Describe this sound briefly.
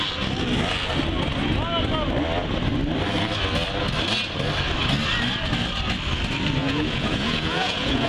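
Several enduro motorcycle engines revving hard and unevenly, their pitch repeatedly rising and falling as the bikes climb over a tyre obstacle, with spectators' voices mixed in.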